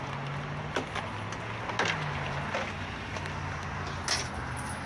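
Sharp clicks and knocks from plastic dog crates and bungee-cord hooks being handled in a van's cargo area. Three louder ones come about one, two and four seconds in, over a low steady hum.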